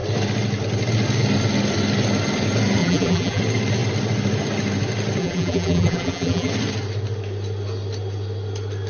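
JUKI industrial sewing machine stitching a seam through several layers of leatherette. It runs steadily, then stops about three-quarters of the way through, leaving a steady low hum.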